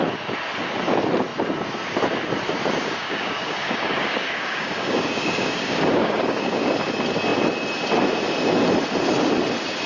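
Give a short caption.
Airbus A320 jet engines running at idle, a loud rushing noise that swells and fades unevenly.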